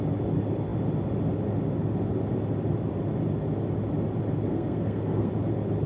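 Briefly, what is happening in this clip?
Steady cabin noise inside a Bombardier CRJ700 regional jet in flight: the deep, even drone of its rear-mounted General Electric CF34 turbofans and the airflow, with a faint steady high whine over it.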